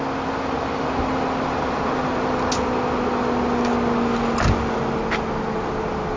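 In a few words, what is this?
car door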